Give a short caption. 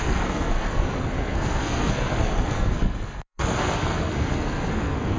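Rushing whitewater of the James River rapids in flood: a steady, even roar of churning water.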